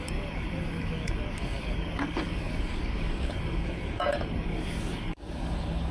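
Camping cookware and utensils being handled to make coffee: several light metal clinks and knocks, the loudest a short ringing clink about two-thirds of the way in.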